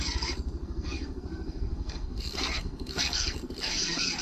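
Spinning reel cranked in several short bursts, a rasping whir with each stretch of turns, as a hooked striped bass is reeled in. A steady low rumble of wind on the microphone runs under it.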